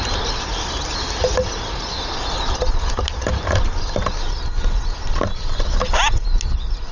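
Hawfinches at a bird table: scattered sharp ticks and clicks, with a quick rising chirp near the end, over a steady low rumble that grows louder about two and a half seconds in.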